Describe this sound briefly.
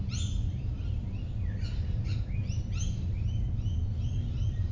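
Many birds chirping and calling all around.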